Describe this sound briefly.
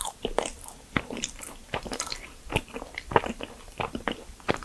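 Close-miked chewing and biting of a soft Nutella financier: a dense, irregular run of small wet mouth clicks and smacks, picked up by a mic clipped at the collar.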